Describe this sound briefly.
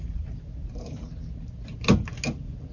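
Pliers twisting copper hot wires and a pigtail extension together in a metal outlet box: scattered small clicks and scrapes of metal on metal.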